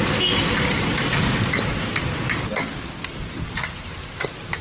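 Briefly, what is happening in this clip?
Heavy machete-style knife blade cutting and chipping at a small wooden stick braced on a wooden block: a series of sharp, irregular clicks and taps.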